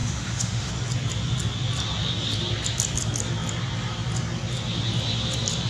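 Outdoor forest ambience: a steady low hum under a high buzzing hiss that swells twice, with many short high chirps or squeaks scattered throughout.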